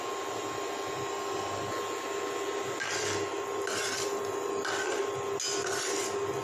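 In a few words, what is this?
spatula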